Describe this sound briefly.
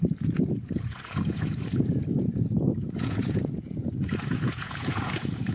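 Shallow water splashing and trickling, with small clicks.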